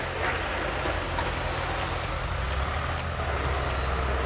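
A steady low rumble with a faint hiss over it.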